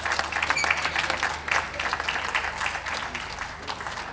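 Audience applauding, many hands clapping in a dense patter that thins out toward the end.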